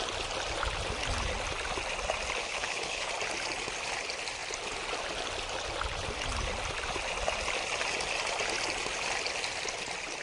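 Shallow stream running and splashing over rocks, a steady rushing trickle that fades in at the start and out near the end.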